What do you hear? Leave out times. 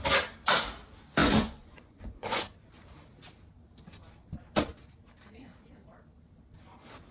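Metal spackle knife scraping setting-type spackle onto and across drywall patches, and scraping against the mud pan as it is loaded. It comes as runs of short, irregular strokes.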